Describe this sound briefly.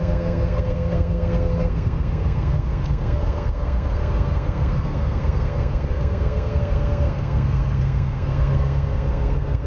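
Mazda MX-5 Mk1's four-cylinder engine running hard on track. Its note climbs slowly and changes pitch abruptly several times.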